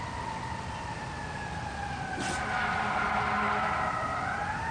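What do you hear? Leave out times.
A siren wailing.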